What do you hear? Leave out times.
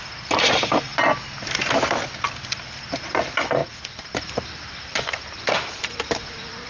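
Chopping strikes on wood, a few sharp blows at a time with short pauses between the groups.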